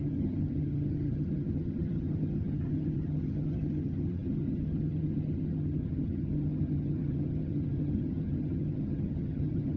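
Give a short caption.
Airliner cabin noise on the approach to landing: a steady, loud, low rumble of engine and air noise heard from inside the cabin.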